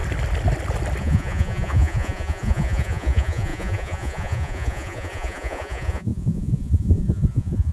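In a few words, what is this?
flowing water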